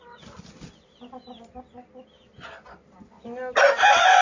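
Chickens clucking softly, then near the end a rooster crows loudly, one long held call.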